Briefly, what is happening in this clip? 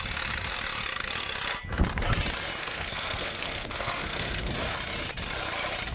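3200 lb two-speed hand winch on a log arch being cranked in high speed, its ratchet clicking in a steady rasp as the doubled winch cable hoists a log.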